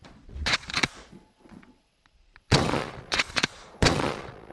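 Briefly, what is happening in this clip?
Airsoft shotgun being racked and fired: short clusters of clicks from the pump action, and three loud shots, each with a short fading tail.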